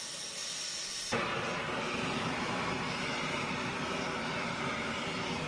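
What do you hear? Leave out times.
Propane torch burners running with a steady hiss as they heat a copper locomotive firebox and fire tubes for silver soldering.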